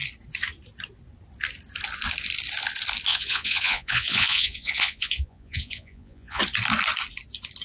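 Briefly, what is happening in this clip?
A snap-off utility knife blade scraping across a crosshatch-scored bar of soap, breaking off small cubes with a dry, crackly crunch.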